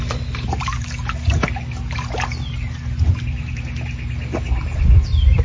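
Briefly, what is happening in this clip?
Pool water sloshing and lapping quietly around a big cat wading through it, with a few small splashes.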